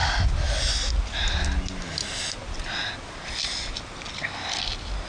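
A person eating sour wild flower stems: short hissing breaths and sniffs, sucking in air, with sharp mouth clicks and lip smacks.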